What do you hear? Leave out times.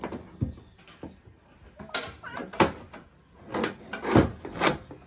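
A baby's hands slapping and patting the tops of small plastic folding tables: about eight irregular knocks, some louder than others.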